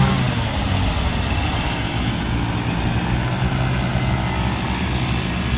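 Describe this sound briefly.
Small petrol engine of lawn equipment running.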